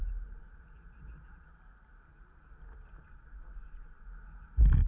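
Stand-up paddleboard on the water heard through a board-mounted action camera: a steady hiss with low, uneven rumbling of wind on the microphone. Near the end, a sudden loud burst of knocks close to the microphone.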